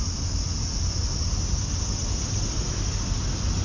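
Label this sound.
cicada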